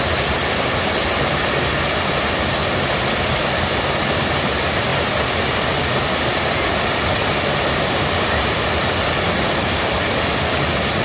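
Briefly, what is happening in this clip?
Many water jets of a large show fountain spraying high and falling back into the pool: a steady rush of water and spray.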